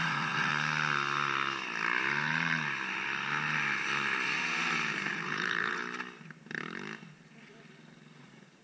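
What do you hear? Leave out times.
Enduro dirt bike engine revving again and again, its pitch swinging up and down in long rises and falls.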